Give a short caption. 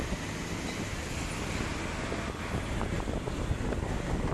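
Wind buffeting the microphone of a moving motorcycle, over steady engine and road noise.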